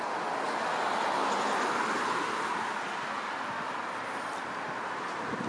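Road traffic: a car passing on the street beside the sidewalk, its tyre and engine noise swelling about a second in and then easing off.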